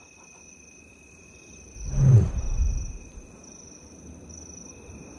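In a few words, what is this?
lioness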